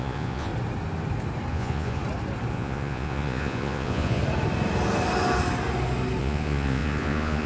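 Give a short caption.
Road traffic.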